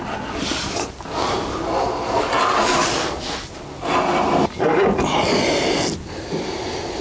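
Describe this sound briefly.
Scooter front fork being slid up into the steering head: metal scraping and rubbing against the frame and greased headset bearings.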